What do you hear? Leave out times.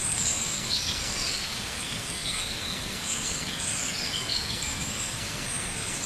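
Birds chirping and calling over a steady outdoor hiss.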